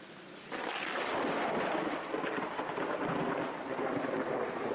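A close thunderclap breaks suddenly about a second in and rolls on with a loud crackling rumble, over steady rain.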